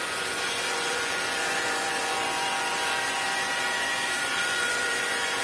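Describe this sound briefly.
Rockwell Delta half-inch spindle shaper running a router bit in an ER20 collet, cutting a profile into picture-frame molding as the board is fed past the cutter. A steady motor whine with cutting noise over it.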